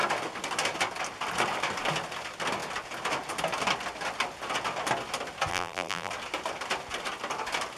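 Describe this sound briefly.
Rain falling on a tin roof: a dense, even patter of many drop hits.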